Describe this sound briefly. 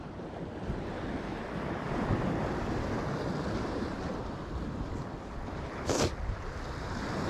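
Sea waves washing ashore in slow swells, with wind buffeting the microphone.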